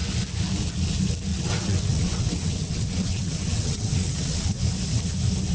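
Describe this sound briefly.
Steady low roar of a steak stall's cooking station, with a hiss and faint crackle over it from meat sizzling on the griddle.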